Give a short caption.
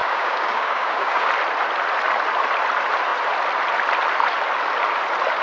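Shallow stream running over rocks: a steady, even rush of water with no breaks or changes.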